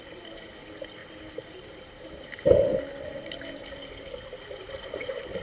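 Muffled underwater pool sound picked up through a camera housing: a steady hum with faint trickling. About two and a half seconds in there is a sudden loud thump and rush of water as the camera is moved through the water.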